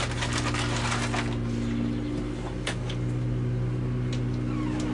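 Plastic zip-top bag crinkling as pork is rubbed around in marinade inside it, for about the first second and a half. Then a single sharp click near three seconds in, over a steady low hum.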